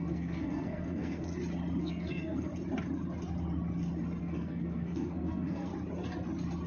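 Steady diesel engine drone with a constant low hum, from the power unit that drives a Giken press-in sheet piler's hydraulics.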